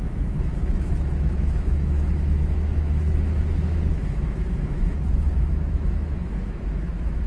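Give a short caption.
Low, steady rumble of a car on the move, with road and engine noise.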